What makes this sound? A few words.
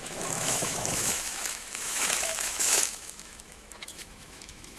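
tent fabric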